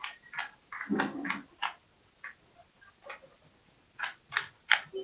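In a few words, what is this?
clicks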